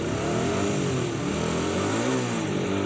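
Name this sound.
motorcycle engine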